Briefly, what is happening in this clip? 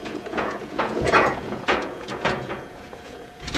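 A cornered baby raccoon behind a washing machine, with scuffling and scraping.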